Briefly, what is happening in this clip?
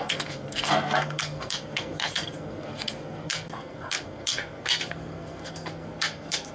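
Loose wooden slats knocking and clacking against each other and a tile floor as they are handled and laid out: many sharp wooden knocks.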